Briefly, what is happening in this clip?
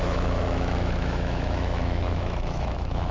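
An engine running with a steady, loud low drone.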